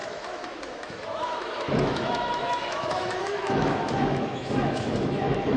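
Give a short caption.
Basketball being dribbled on a hardwood court.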